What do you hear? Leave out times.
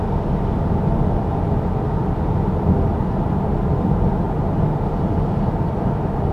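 Steady in-cabin drone of a BMW F30 330d cruising at an even speed: road and tyre noise mixed with the hum of its straight-six diesel engine, with no gear changes or revving.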